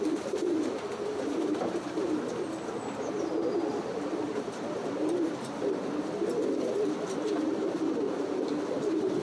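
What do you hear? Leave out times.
Several pigeons cooing, their coos overlapping without pause.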